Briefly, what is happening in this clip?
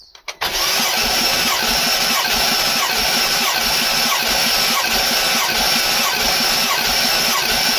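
BMW F10 M5's twin-turbo V8 cranking on its starter motor with the spark plugs out and the fuel pump fuse pulled, for a compression test on cylinder 2, which reads 190 psi.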